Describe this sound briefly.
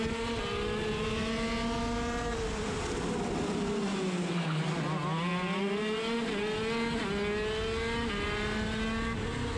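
TM Racing KZ-R1 125cc two-stroke shifter-kart engine running hard, heard onboard.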